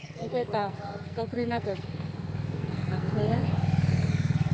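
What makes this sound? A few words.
vehicle engine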